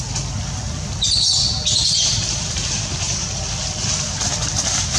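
A young macaque squeals twice, high and shrill, about a second apart while it play-fights with another young monkey.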